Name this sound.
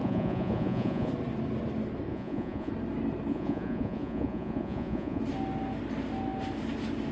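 bus engine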